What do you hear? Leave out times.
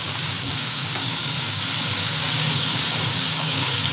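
Chopped tomatoes and green chillies sizzling in hot oil in a metal pan, with a steady frying hiss. A wooden spatula stirs them, knocking or scraping against the pan a few times.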